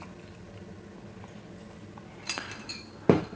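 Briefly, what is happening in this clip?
Homemade absinthe poured quietly from a swing-top glass bottle into a wine glass.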